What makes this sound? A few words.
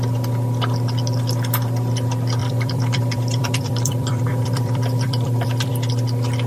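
hum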